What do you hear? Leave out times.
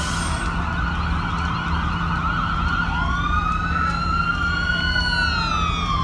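Emergency vehicle sirens sounding at once.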